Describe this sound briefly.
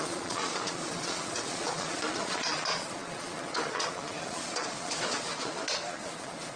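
Paneer Manchurian stir-fry being stirred with a metal spatula in a hot pan, the tool clicking and scraping against the metal.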